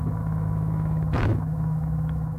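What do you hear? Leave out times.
Bombardier BR-160 snowcat engine running steadily under load as the blade pushes snow.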